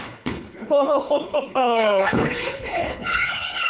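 Two sharp knocks about half a second apart, then children squealing and yelling excitedly, with rising shrieks and a long, high held shout near the end.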